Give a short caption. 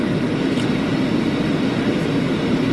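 Steady cabin noise of a Boeing 737 airliner in flight: the even, low rush of airflow and jet engines heard inside the cabin at a window seat.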